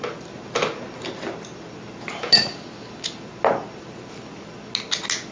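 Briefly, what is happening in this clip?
Small metal tools and gun parts being handled and set down on a tabletop: scattered light clicks and clinks.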